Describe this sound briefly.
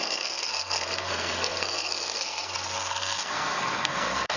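Wood lathe running while a hand-held turning tool cuts into the spinning wooden goblet blank.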